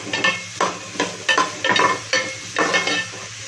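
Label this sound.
stirring pot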